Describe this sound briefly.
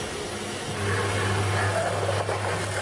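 Bottle counting and filling line running: a steady machine hum from the conveyor and counting machine.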